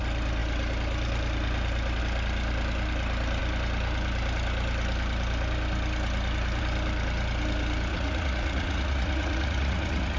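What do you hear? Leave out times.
New Holland 3630 TX Plus tractor's three-cylinder diesel engine running steadily under the load of a disc harrow. The throttle is set at 1700 rpm, and the load pulls the engine down to about 1500 rpm.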